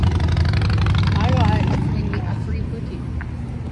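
Low rumble of a passing motor vehicle, loudest at the start and fading away over about three seconds.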